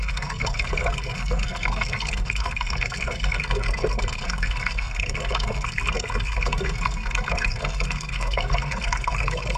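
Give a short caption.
LG top-load washing machine filling: water pours from the inlet onto the wet laundry and splashes into the tub, heard from inside the drum as a steady rush.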